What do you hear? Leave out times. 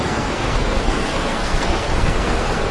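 Wind gusting across the microphone with a low rumble, over a steady wash of small waves against a harbour breakwater.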